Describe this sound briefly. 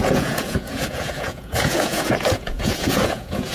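Cardboard box handled and turned over close by.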